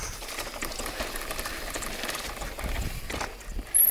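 Downhill mountain bike rolling over a rough trail: a dense clatter of rapid clicks and rattles from tyres, chain and frame over stones, over a steady low rumble of wind on the microphone.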